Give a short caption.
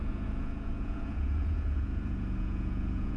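Motorcycle engine running at low cruising speed, heard from the rider's seat with wind and road noise.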